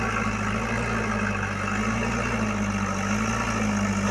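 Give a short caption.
JCB 3DX backhoe loader's diesel engine running, its pitch wavering up and down as the engine speed changes.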